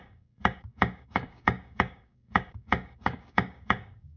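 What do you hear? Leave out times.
Knife chopping on a cutting board.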